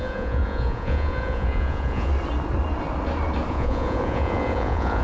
Lithuania, Zarasai, evening city's ambience
windy evening, street traffic, some concert at the christmas tree in the distance
15 December 2012, ~17:00